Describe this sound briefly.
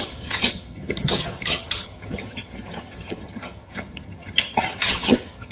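A person slurping and chewing a mouthful of noodles.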